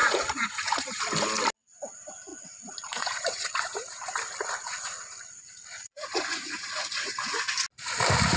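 Feet splashing through shallow stream water as people wade and run. The splashing is loud at the start and end, with a quieter stretch in between after it cuts off abruptly.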